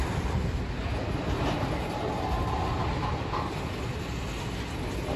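Double-stack container well cars of an intermodal freight train rolling past, a steady low rumble of steel wheels on the rails.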